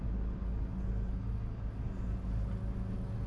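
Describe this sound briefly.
Massey Ferguson tractor's diesel engine running steadily under load while pulling a wheeled harrow, heard from inside the cab as a low, even drone.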